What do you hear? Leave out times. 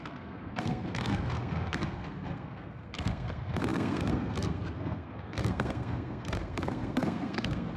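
Aerial fireworks shells bursting in a dense barrage.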